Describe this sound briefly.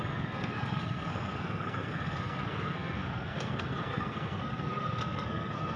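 Motorcycle and scooter traffic jam: many small engines running steadily together, with a steady high tone and short high-pitched beeps now and then.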